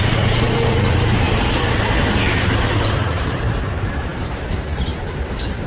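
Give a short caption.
Road traffic.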